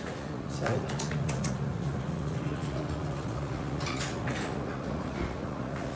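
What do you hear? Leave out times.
Modernized traction elevator.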